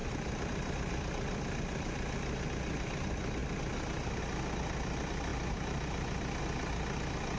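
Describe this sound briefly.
Toyota Innova engine idling steadily with the bonnet open, while its newly replaced power steering pump is filled with fluid.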